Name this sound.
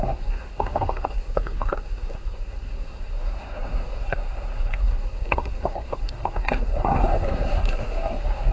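water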